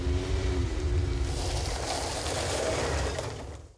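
A car driving, with a steady low rumble of road and engine noise under a hiss of wind and tyres, fading out near the end.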